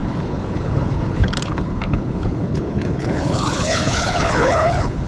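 A tent door zipper is pulled open in one rasping stroke of almost two seconds, starting about three seconds in, its pitch wavering as the pull speeds and slows. Before it come a few light handling knocks.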